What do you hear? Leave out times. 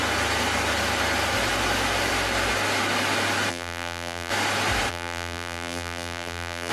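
Numatic Henry tub vacuum cleaner running steadily: an even, unchanging rush of motor and suction noise.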